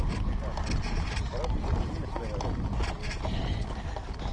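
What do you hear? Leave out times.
Wind buffeting a handlebar-mounted action camera's microphone over the rumble of a mountain bike rolling on a grass and dirt track, with scattered rattling clicks from the bike.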